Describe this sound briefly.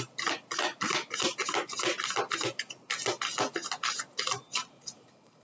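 A deck of oracle cards being shuffled by hand: bursts of rapid clicking as the cards slide and slap together, broken by short pauses.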